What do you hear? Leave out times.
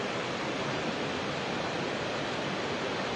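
Kushiyara river floodwater pouring across a paved road in a strong current: a steady, loud rush of churning water.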